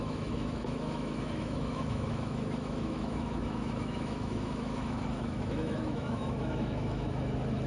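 Steady low hum of a running vehicle engine, with one sharp click about half a second in.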